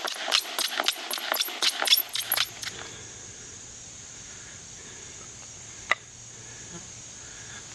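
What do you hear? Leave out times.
Bow drill in use.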